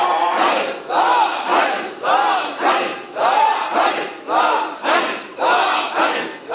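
A crowd of men chanting zikr in unison: a short phrase repeated in a steady rhythm about once a second, each one rising and falling in pitch.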